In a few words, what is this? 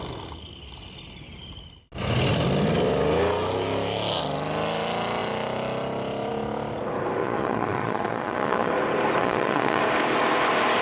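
car engine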